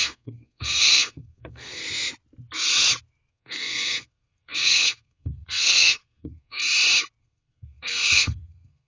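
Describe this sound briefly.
Barn owlets giving repeated rasping hisses.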